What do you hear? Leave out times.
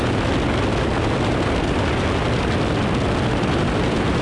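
Aeroprakt A22 light aircraft in steady cruise: its engine and propeller drone evenly, mixed with rushing airflow over an outside-mounted camera.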